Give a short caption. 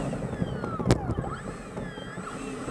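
The electric ducted fan of a Freewing Avanti RC jet running at low throttle as the plane taxis over asphalt, its whine rising and falling with the throttle.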